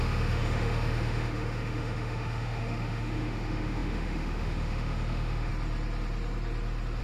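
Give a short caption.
JCB 3DX backhoe loader's diesel engine running steadily at idle.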